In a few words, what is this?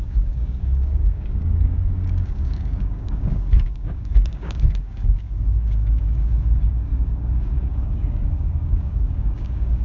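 car interior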